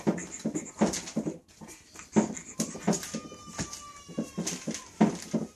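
A baby cooing and babbling in short repeated sounds, two or three a second, with a thin high note held for about a second and a half around the middle.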